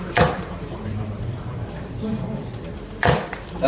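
Two steel-tip darts striking a Winmau Blade 4 bristle dartboard, each landing with a single sharp thud, about three seconds apart.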